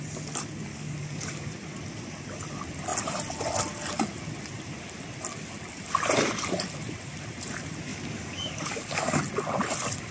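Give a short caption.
Shallow water sloshing and lightly splashing as a dog wades through a rock pool, with a few louder splashes now and then.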